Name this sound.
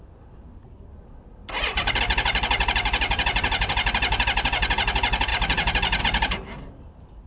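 motorcycle starter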